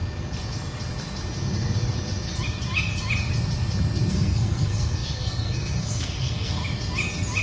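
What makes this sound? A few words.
bird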